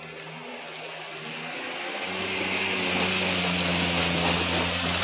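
Suzuki Jimny's engine running steadily as it fords a river, with water rushing and spraying around the wheels. Both grow louder as the vehicle comes close, loudest a little after the middle.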